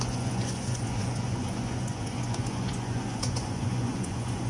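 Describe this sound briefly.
Eggs frying in hot oil in a pan: a steady sizzle with scattered small pops and spatters, over a low steady hum.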